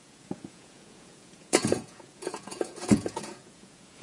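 Round wire mesh rack lifted and set down on stainless steel bowls, its wires clattering and clinking against the metal: a loud clatter a little under two seconds in, then a quick run of clinks with the sharpest about three seconds in.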